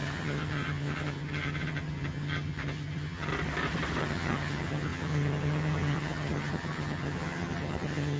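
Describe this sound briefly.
Off-road vehicle's engine revving up and easing off several times as it drives over rough sandy trail and through shallow water, with constant tyre and wind noise.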